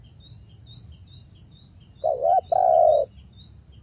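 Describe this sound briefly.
Spotted dove cooing.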